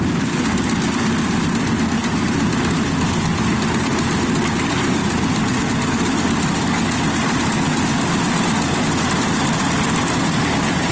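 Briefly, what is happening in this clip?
Kubota rice combine harvester working at full load, its engine and threshing machinery making a loud, steady mechanical din as it cuts the crop.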